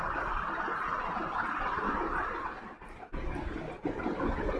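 A steady rushing hiss of background noise, dipping briefly about three seconds in.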